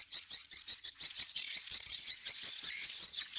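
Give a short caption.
Recorded edible-nest swiftlet lure calls played back: a fast, continuous run of clicks mixed with high, rapid twittering chirps. Two call tracks, an old-style call and a roosting call, are layered over each other.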